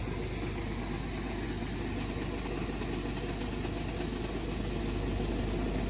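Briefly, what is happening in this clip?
Bulk feed truck unloading: its engine runs steadily to drive the unloading system, with feed pellets pouring from the delivery pipe into a bin.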